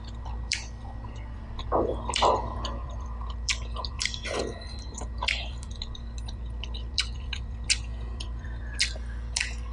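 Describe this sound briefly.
Close-miked chewing and biting of roast chicken.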